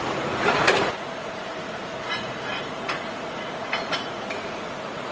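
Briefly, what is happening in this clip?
Automated production line for steel track shoes running with a steady hum. Steel plates clank on the roller conveyor and in the machine.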